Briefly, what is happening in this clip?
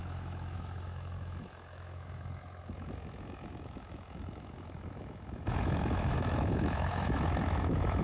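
Swaraj 855 tractor's diesel engine running in first high gear.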